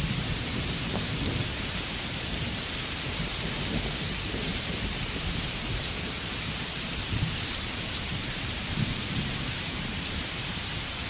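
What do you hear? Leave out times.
Steady heavy rain hissing.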